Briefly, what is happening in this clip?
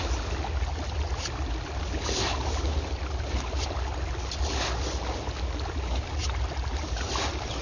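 Many pond fish thrashing at the water's surface in a feeding frenzy, a continuous churning of water broken by frequent sharp splashes. Wind rumbles low on the microphone.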